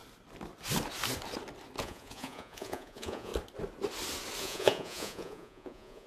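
Cardboard packaging rustling and scraping as a steel driveshaft is handled inside its long box, with scattered knocks and one sharp knock about five seconds in.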